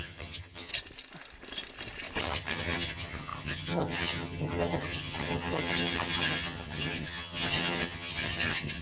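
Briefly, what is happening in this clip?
Hardtail mountain bike rattling and clattering down a rough, rocky dirt trail: a continuous run of knocks and rattles from the bike over the ground, rising and falling in loudness as the terrain changes.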